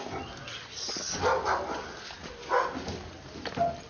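A dog barking a few times.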